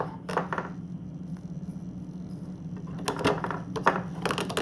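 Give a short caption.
Hard plastic marble-run pieces being handled and fitted together: bursts of clicks and clacks with short pauses between, over a faint steady low hum.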